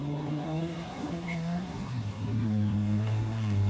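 Off-road 4x4's engine revving under load as it drives through deep mud. The pitch rises and falls for the first two seconds, dips briefly, then holds high and steady and grows louder.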